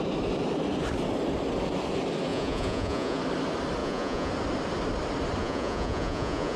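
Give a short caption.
Steady rush of stream water pouring over a low weir.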